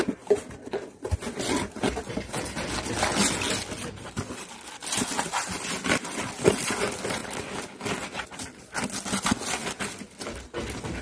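Cardboard parcel box being torn open and paper honeycomb packing wrap crinkling and rustling as the products inside are handled, a steady run of crackles and scrapes.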